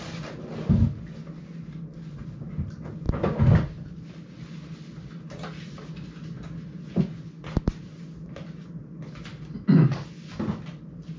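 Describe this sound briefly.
Household rummaging: a drawer and cupboard opened and closed and objects handled and set down, giving irregular knocks and clatters, a few of them louder, over a steady low hum.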